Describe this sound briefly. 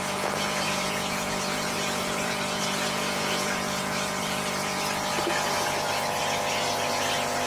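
Aquarium pump running with a steady hum of several tones over a faint rush of water.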